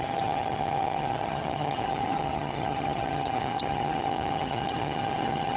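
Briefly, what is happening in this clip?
The two three-bladed top-discharge condenser fans of a commercial air-conditioning unit running steadily: a loud rush of air with a steady whine from the fan motors.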